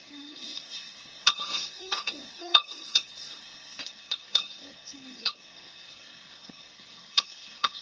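A ladle stirring a thick mash in a metal pot over a wood fire, scraping and knocking sharply against the pot about five times. A steady hiss of the simmering pot and fire runs underneath.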